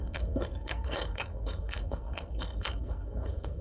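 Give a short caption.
Close-miked chewing of fried fish and rice, with many short, sharp crunches and mouth clicks coming irregularly throughout.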